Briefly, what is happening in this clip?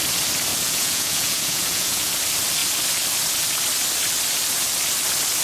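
Heavy thunderstorm rain pouring down steadily, with rolls of thunder rumbling underneath.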